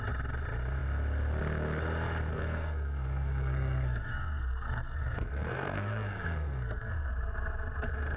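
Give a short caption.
Sport motorcycle's engine running under way, heard close to the rear wheel with heavy wind and road noise.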